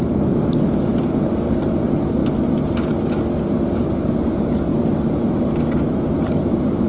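A steady low drone like an idling engine, with faint steady tones in it. From about two and a half seconds in, a faint high tick repeats about twice a second.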